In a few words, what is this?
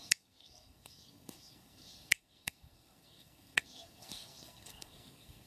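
stone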